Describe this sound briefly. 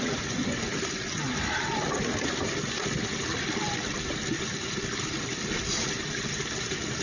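Steady running water, with a handful of short splashes and knocks.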